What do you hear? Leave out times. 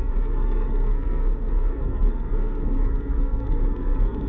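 Steady low wind rumble buffeting the microphone of a bicycle-mounted action camera while riding.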